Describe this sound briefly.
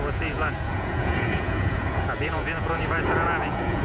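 Jet airliner's engines at takeoff power as it climbs out, a loud steady rumble that slowly fades.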